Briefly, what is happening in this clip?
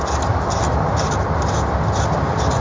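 A metal rod's 5/16-24 male thread being screwed by hand into a tapped part: light, repeated scratchy ticks of metal threads rubbing, over a steady low hum.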